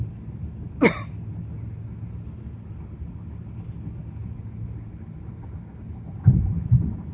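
Car cabin road and engine noise, a steady low rumble while driving on the freeway. A brief sharp swish cuts through about a second in, and several low thumps come near the end.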